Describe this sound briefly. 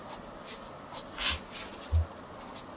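Fine-tip pen scratching across paper in short, faint strokes as a line sketch is drawn.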